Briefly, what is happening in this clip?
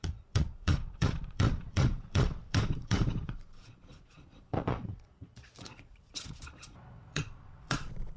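Sharp metal clicks and clacks from the indexing mechanism of a lathe's hex-turret tailstock as it is worked by hand.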